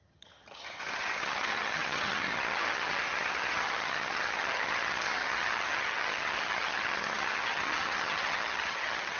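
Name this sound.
audience applause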